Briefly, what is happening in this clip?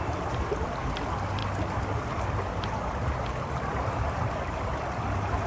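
Steady rush of water, with wind rumbling on the microphone.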